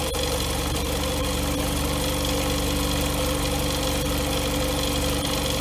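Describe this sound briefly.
Small Doll 320/5 toy vertical steam engine running steadily, heard close up: a steady hiss with a mechanical whir.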